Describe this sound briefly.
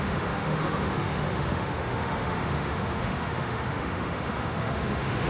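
Street traffic running steadily.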